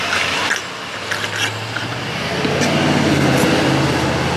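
A motor vehicle's engine running with a low, steady hum that grows louder about halfway through, with a few light clicks near the start.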